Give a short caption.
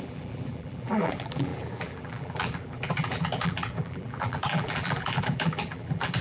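Typing on a computer keyboard.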